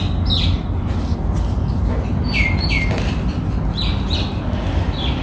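A small bird chirping: short falling chirps, mostly in pairs about half a second apart, over a steady low background rumble.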